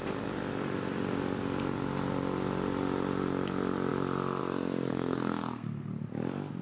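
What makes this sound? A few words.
truck engine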